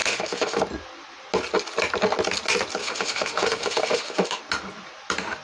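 A spoon stirring a thick paste of egg yolk, instant coffee and vinegar in a small bowl: quick clicking and scraping against the bowl's sides, pausing briefly twice.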